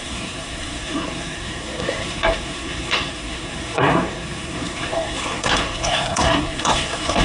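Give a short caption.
Dried anchovies stir-frying in a nonstick wok, sizzling and rustling as two wooden spoons toss them, with irregular taps and scrapes of the wood against the pan.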